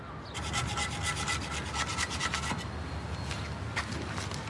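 Hand scrubbing at graffiti on a painted door panel: rapid back-and-forth rubbing strokes that start about half a second in, ease off briefly, then pick up again near the end.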